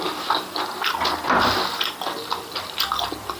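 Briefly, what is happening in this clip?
Close-miked wet chewing and lip-smacking of a person eating rice and spicy rica-rica intestines by hand, with many irregular clicks.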